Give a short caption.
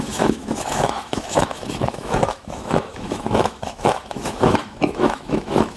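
Mouthfuls of soft freezer frost crunching and crackling as they are bitten and chewed, in rapid crisp crunches throughout, with gloved hands scraping and gathering frost from the chest freezer.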